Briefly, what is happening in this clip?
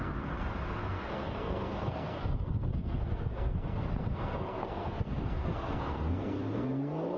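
Supercar engines revving hard as the cars accelerate away one after another, the pitch climbing in several separate pulls over a steady background of road noise.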